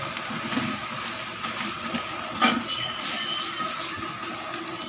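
Biryani masala of onions and whole spices sizzling and bubbling in a large aluminium pot as a steel ladle stirs it, with a single clink of the ladle against the pot about two and a half seconds in.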